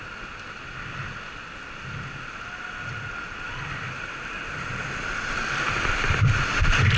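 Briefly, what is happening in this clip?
Rushing whitewater heard from a GoPro on a kayak running a creek rapid.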